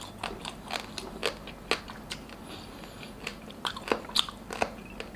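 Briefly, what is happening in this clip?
Close-miked eating of grilled meat: biting and chewing.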